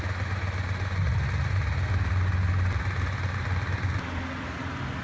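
A steady low rumble with a hiss above it, easing slightly near the end.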